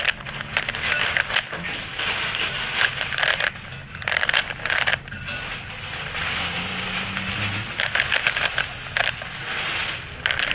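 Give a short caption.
Plastic 3x3 Rubik's cube being turned quickly by hand: bursts of clicks and rattles as the layers snap round, with short pauses between the runs of turns.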